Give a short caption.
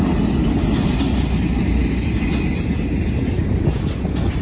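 Union Pacific freight train of boxcars rolling past: a steady rumble of steel wheels on rail with repeated clacking and thin, high wheel squeals that come and go.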